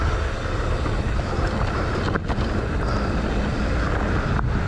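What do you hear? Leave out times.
Mountain bike riding down a dirt flow trail: tyres rolling over dusty gravel and the bike rattling over bumps.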